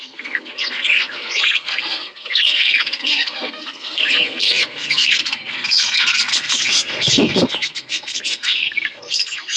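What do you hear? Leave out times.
Budgerigars chattering nonstop, a dense mix of warbling chirps, clicks and squawks.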